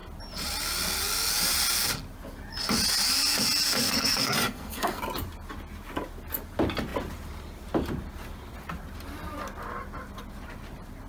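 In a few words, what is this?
cordless drill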